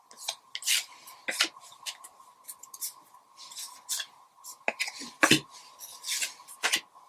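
Trading cards slid one at a time off a stack in the hand, making short soft swishes of card rubbing on card, with a couple of light taps about five and a half and six and a half seconds in as cards are set down on a wooden table.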